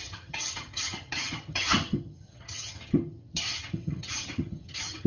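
Hand ratchet wrench clicking in quick repeated strokes, about two to three a second with a couple of brief pauses, as bolts are run down tight on a rear differential mounting bracket.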